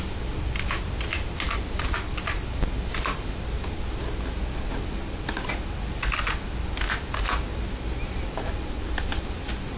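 Computer keyboard typing: irregular key presses in two short flurries, fairly quiet.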